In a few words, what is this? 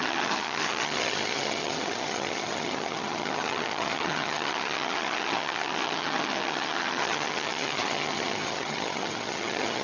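ocean waves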